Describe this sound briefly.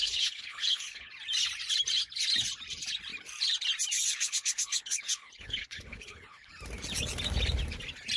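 A flock of budgerigars chattering and chirping together in a dense, rapid warble, louder in stretches.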